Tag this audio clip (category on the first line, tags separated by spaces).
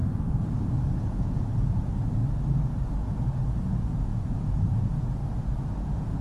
Soundscapes > Nature
alice-holt-forest data-to-sound Dendrophone field-recording modified-soundscape phenological-recording raspberry-pi weather-data